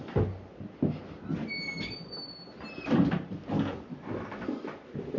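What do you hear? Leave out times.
A glass-panelled wooden shop door pushed open.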